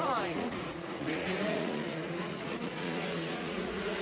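Several dirt-track midget race cars running at high revs in a pack, their engine notes overlapping. Early on one engine's note drops sharply as the car goes by or lifts for the turn, then the layered engine sound carries on steadily.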